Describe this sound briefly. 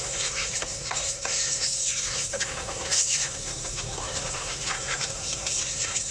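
Compressed-air blow gun blowing dust out of an empty air filter housing, a rushing hiss of air that surges and dips unevenly as the nozzle is moved about.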